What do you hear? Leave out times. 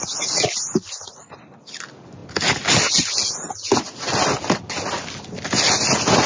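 Thin white foam packing wrap rustling and crinkling as it is handled and pulled off a leather shoulder strap, in uneven bursts with sharp crackles.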